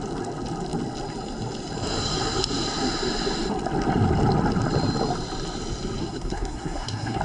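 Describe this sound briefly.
Underwater scuba breathing through a regulator.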